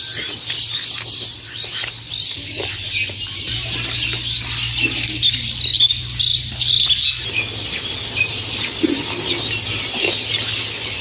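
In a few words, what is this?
birds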